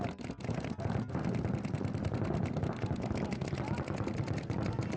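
Several paintball markers firing rapid strings at once: a dense, continuous stream of overlapping pops.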